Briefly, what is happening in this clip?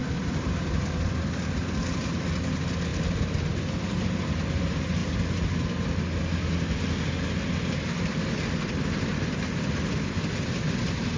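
Kubota DC-105X combine harvester running steadily under load as it cuts and threshes lodged rice, a constant low engine hum with the clatter of its threshing machinery.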